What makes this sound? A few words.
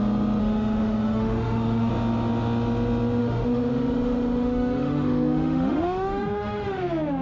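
motorcycle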